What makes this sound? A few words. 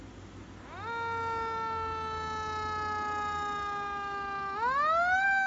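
fire engine siren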